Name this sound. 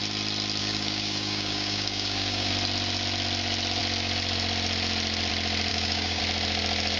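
diesel engine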